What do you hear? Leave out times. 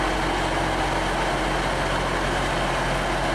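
Diesel trains at a station, their engines running with a steady drone of several pitches.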